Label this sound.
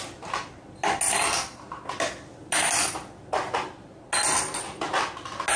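glass jar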